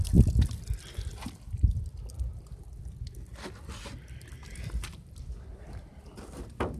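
Water trickling and dripping from bullet holes in plastic water jugs onto a wooden bench, with irregular low knocks and rubbing from the camera being handled, loudest about half a second and one and a half seconds in.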